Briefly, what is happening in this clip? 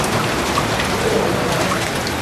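Rain falling steadily: an even hiss with scattered small ticks of drops striking hard surfaces.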